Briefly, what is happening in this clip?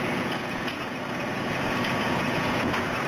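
Powered M5 delinking machine running, stripping .50 BMG cartridges from their metal link belt.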